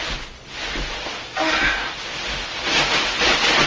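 A child shifting and struggling in a beanbag chair: rustling of the chair's fabric and bead filling in several bursts, the longest near the end, with breathy effort and a short vocal sound about one and a half seconds in.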